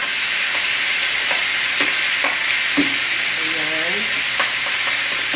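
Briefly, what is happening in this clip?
Chicken thighs sizzling steadily on a hot electric grill plate. Now and then the metal tongs click sharply against the meat and grill as the pieces are turned.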